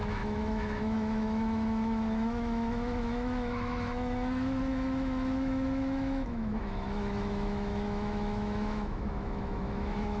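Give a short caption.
Drift car's engine held at high revs through long slides, heard from inside the cabin, with tyres squealing.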